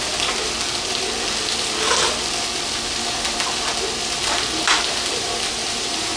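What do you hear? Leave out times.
Chicken frying in olive oil in a nonstick pan: a steady sizzle, with a few light clicks and taps now and then.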